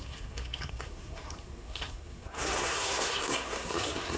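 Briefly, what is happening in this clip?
Close-up eating sounds.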